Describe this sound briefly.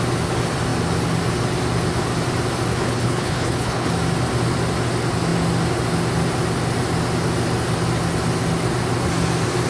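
Steady hum and drone of factory machinery in a robotic production cell, with no change in level.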